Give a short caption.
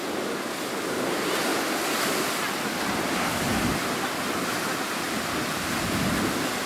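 Heavy surf breaking and washing over shoreline rocks in strong onshore wind, surging and falling in waves, with wind buffeting the microphone.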